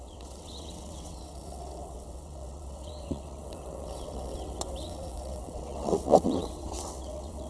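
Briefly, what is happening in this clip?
Bush ambience: small birds chirp repeatedly over a steady low hum.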